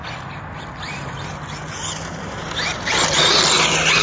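Traxxas Maxx RC monster truck's tyres tearing through loose dirt and gravel as it lands and slides. A gritty spray of grit rises about three seconds in and is loudest just after.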